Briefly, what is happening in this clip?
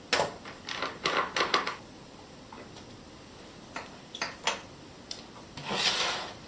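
Scattered clicks, taps and small knocks of hands and a screwdriver working on a small table's metal leg fittings, as a leg and the screws of a leg mounting plate are taken out.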